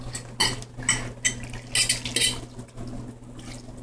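Kitchen utensil clinking against a frying pan: a few light clicks and clatters in the first two and a half seconds, over a low steady hum.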